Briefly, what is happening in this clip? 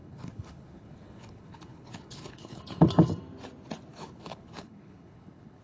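Knife scraping and cutting the flesh out of eggplant halves over a wooden board: soft, irregular clicks and scrapes.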